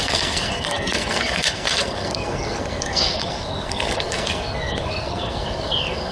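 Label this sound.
hatchet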